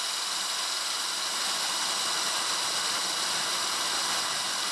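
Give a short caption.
Power drill running steadily under load, its extended bit boring down through the centre of a steel bolt broken off in an engine block.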